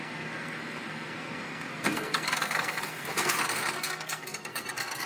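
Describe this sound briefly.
An engine running with a steady hum.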